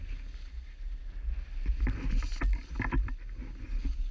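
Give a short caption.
Skis sliding and scraping over packed snow.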